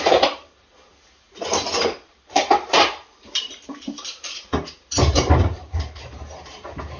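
Steel bar clamp being handled: short metallic rattles and clicks as its sliding jaw is moved, then heavier knocks and thuds about four and a half seconds in as it is set and tightened onto the edge of a shelf board.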